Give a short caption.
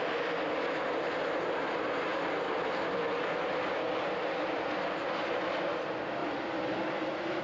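A field of dirt late model race cars running at racing speed around a dirt oval, their V8 engines loud and continuous, the pitch rising and falling as cars pass through the turns and down the straights.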